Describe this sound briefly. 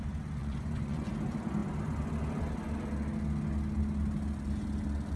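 Super Fog low-pressure misting pump, a small electric diaphragm pump, running with a steady low hum.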